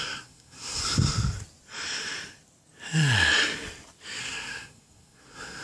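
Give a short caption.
A man panting hard as he climbs a steep trail.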